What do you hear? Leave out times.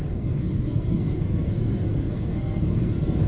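Boeing 777-300ER's GE90-115B engines at takeoff thrust, heard from inside the cabin: a loud, steady, deep rumble through the takeoff roll and liftoff.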